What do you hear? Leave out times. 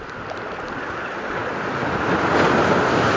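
Sea surf washing over a rocky shore.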